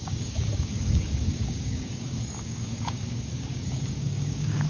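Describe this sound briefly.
Lakeside outdoor ambience.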